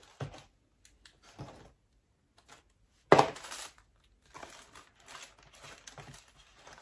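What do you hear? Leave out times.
Plastic packaging crinkling and rustling in irregular bursts as a stack of small retail packets of fishing flies is handled and sorted.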